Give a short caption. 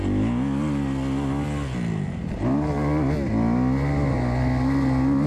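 Kawasaki KX250F's single-cylinder four-stroke engine under hard riding, revving up and dropping back again and again as the rider works the throttle and gears on a dirt track.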